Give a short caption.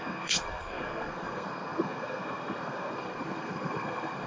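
Steady hum of a fume extractor fan.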